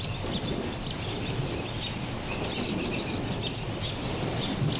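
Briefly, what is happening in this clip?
Small birds chirping in quick, repeated twitters throughout, over faint steady outdoor background noise.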